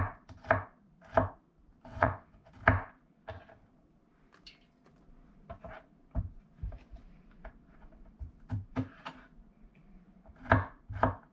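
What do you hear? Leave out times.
Kitchen knife chopping garlic cloves on a wooden cutting board.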